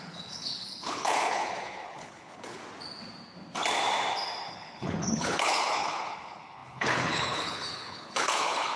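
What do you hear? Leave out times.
Squash rally.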